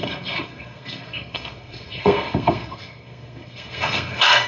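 Handling noise on a wooden cutting jig: knocks and scrapes as wood board pieces and a handheld circular saw are moved and set down, with the saw not running. A pair of knocks comes about two seconds in, and the loudest, sharpest knock about four seconds in.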